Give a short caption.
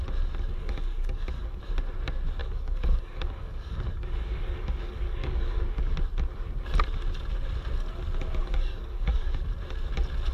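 Wind buffeting an action camera's microphone on a fast mountain bike descent, with tyres running over a dirt trail and the bike rattling over bumps.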